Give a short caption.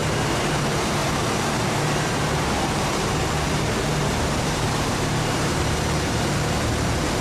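Motorboat running at speed: a steady low engine drone that swells and dips slightly, over the continuous rush of water churning in the wake.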